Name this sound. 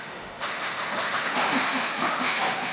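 plastic bag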